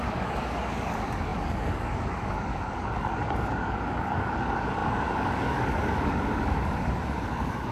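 Steady road traffic noise from cars driving past on a busy multi-lane road.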